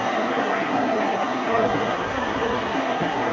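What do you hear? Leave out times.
Steady wind rush on the microphone.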